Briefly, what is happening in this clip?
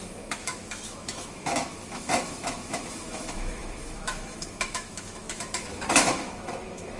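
Cream sauce simmering and sizzling in a steel frying pan over a gas flame, stirred with a metal fork that scrapes and clicks against the pan.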